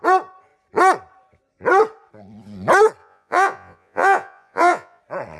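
Redbone coonhound barking in a burst of about nine short, loud barks, with a low growl between barks around the middle. The dog is worked up and mad in rough play with its owner.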